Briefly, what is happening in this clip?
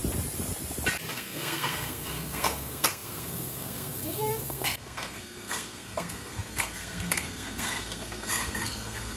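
Clear plastic bags crinkling and rustling as red plastic tricycle parts are slid into them.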